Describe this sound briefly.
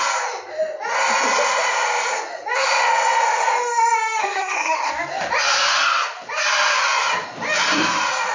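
A small child crying and screaming in loud, drawn-out wails, one after another with short breaks for breath.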